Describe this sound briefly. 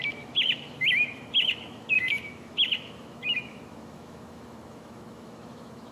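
American robin singing.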